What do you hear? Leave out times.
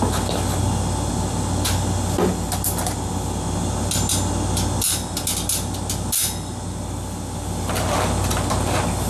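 Irregular sharp clicks and taps of hatching eggs and plastic egg trays being handled while the eggs are loaded into an incubator, over a steady low hum.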